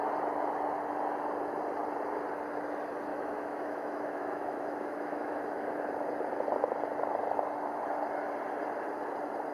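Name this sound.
light aircraft engine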